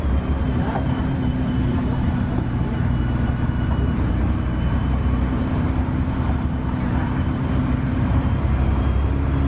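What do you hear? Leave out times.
Inside a 2002 Gillig Advantage transit bus under way: its Cummins ISC inline-six diesel and Voith automatic transmission run steadily, the engine note shifting as the bus speeds up and slows.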